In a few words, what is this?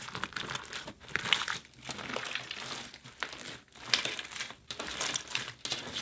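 slime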